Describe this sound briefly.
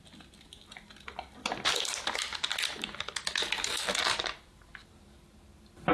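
Baking parchment paper crinkling and tearing as it is peeled off the side of a baked sponge cake, in a long run of rustles and crackles.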